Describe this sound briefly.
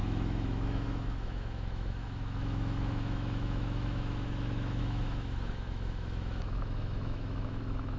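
Harley-Davidson Road Glide's V-twin engine pulling steadily under way, its pitch climbing a few times as the throttle opens, under a steady rush of wind and road noise.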